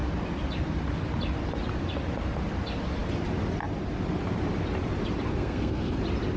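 Scattered short bird chirps over a steady outdoor background hiss, the loudest about three and a half seconds in.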